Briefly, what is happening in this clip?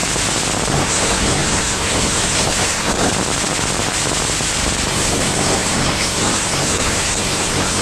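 Steady hiss of an old film soundtrack, with a few faint crackles and clicks.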